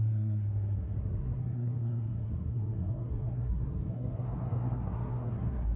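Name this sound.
car engine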